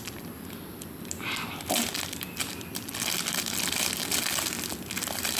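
Clear plastic bag crinkling irregularly as the squishy toy sealed inside it is handled, busiest from about one and a half seconds in.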